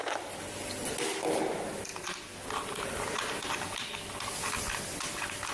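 Irregular small metallic clicks and ticks as an RDA atomizer is handled and screwed onto a squonk box mod's 510 connector.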